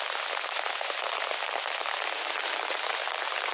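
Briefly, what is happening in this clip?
Steady rain falling on a moss garden and its plants: an even hiss of rainfall with many separate drop ticks.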